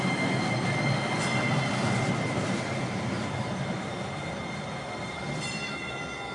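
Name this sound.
light-rail train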